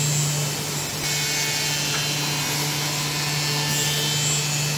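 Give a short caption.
Woodmaster 10-head CNC mortising machine running, its router spindles cutting mortises in wood: a steady hum under a loud, even cutting noise that changes character a couple of times.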